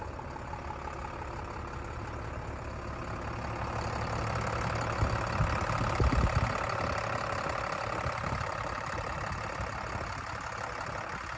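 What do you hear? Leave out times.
Diesel engine of a 2004 International box truck idling steadily, heard close up in the open engine bay.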